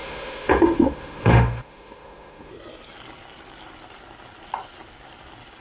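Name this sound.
simmering pan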